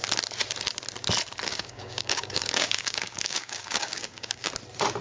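Foil wrapper of a trading-card pack crinkling and tearing in the hands as it is ripped open, a dense irregular crackle that stops near the end.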